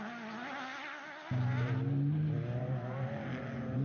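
Off-road racing buggy's engine revving hard, its pitch wavering. About one and a half seconds in, an abrupt cut brings in a second rally car's engine, running at steady high revs on a dirt track.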